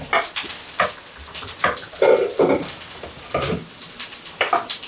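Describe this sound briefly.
Light, irregular taps and knocks of a wooden cutting board against an enamel bowl and the table as chopped boiled egg is tipped from the board into the bowl.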